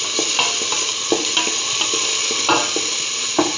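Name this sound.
frying food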